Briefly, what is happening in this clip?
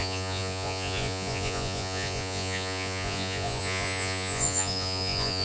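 Steady trickling and pouring of water in a garden pond, over a low steady hum.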